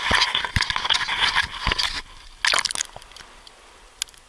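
Seawater splashing and crackling against a waterproof camera's housing at the surface, with one loud splash a little under three seconds in as the camera goes under. After it, muffled underwater quiet with a few faint clicks.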